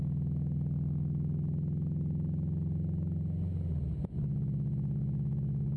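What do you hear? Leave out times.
Subaru WRX turbocharged flat-four heard from inside the cabin. It idles.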